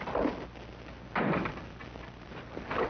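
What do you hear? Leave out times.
Scattered knocks, scrapes and thuds at irregular intervals.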